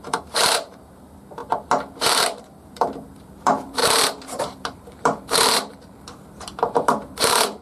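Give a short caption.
Irregular sharp metallic clicks and clinks of hand tools and screws against the polished aluminium primary chaincase cover of a BSA B31 motorcycle as it is fitted, coming in uneven bunches with short pauses.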